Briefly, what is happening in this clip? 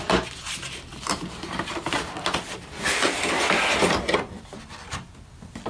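A cardboard box being handled and opened, with its contents slid out.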